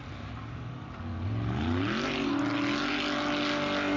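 Chevrolet Camaro GT3 race car's V8 engine revving during show driving. It is quieter for the first second, climbs in pitch about one and a half seconds in, then holds high, steady revs.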